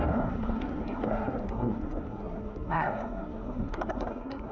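Wind buffeting the camera microphone with a steady low rumble, over scattered clicks and rattles from a mountain bike on the trail. There is a short rush of noise about three seconds in and a quick cluster of clicks about a second later.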